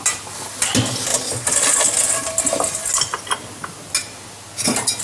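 Metal pots, pans and utensils knocking and clinking in scattered strikes, the sharpest about a second in, as fried taro is drained.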